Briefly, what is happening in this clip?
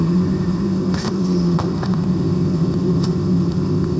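A steady low engine hum, with a few faint clicks as the tip-up line is handled at the ice hole.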